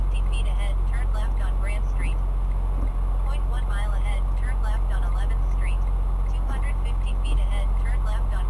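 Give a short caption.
The Detroit DD15 diesel of a 2016 Freightliner Cascadia idling steadily, heard from inside the cab. Indistinct voices come and go over it.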